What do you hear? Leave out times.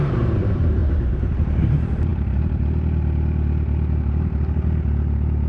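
Kawasaki Ninja H2's supercharged inline-four.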